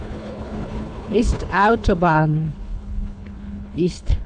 gesehen ist gesehen im faulerbad
ist gesehen ist spaziert ist verlassen ist oder doch nicht im Faulerbad oder Kunst auf der Liegewiese